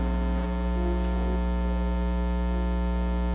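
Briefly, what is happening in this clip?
Steady electrical mains hum, a low buzz with many evenly spaced overtones.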